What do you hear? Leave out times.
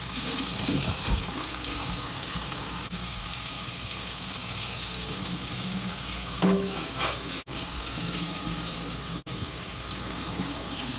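Kitchen faucet running steadily into a stainless steel sink as a whole salmon is rinsed and cleaned under the stream.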